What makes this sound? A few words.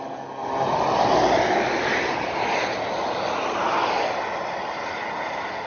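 truck horn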